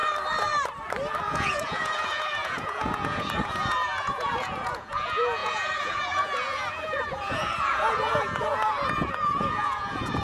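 Several voices shouting and calling out over one another, from players and onlookers during a football match.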